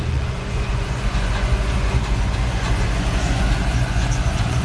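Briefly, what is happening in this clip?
Motor vehicle engine running steadily, with a constant low rumble.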